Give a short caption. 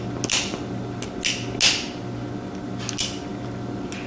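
Ruger PC Carbine trigger group worked by hand.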